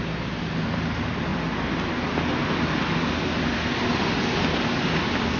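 Steady road-traffic noise with a low engine hum under it.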